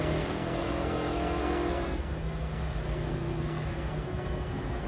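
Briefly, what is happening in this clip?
Engine and road noise of a vehicle being driven, heard from inside the cab.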